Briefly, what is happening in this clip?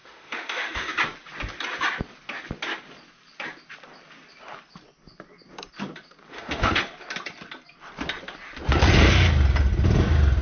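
A series of clicks and knocks.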